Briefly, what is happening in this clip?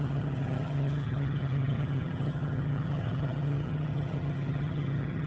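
A fishing boat's Komatsu 750-horsepower marine diesel engine running steadily at low speed with a deep, even hum.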